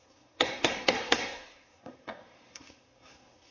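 A kitchen utensil clinking against a cooking pot: four quick, sharp knocks about half a second in, then a few fainter clinks.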